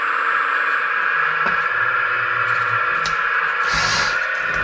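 Hydraulic pump of a 1/15-scale RC hydraulic excavator running with a steady whine as the boom and arm are worked, with a brief hiss about four seconds in.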